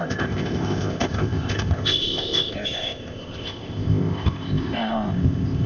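Busy market street ambience: people talking in the background over a steady rumble of vehicles. A brief high beep like a vehicle horn sounds about two seconds in.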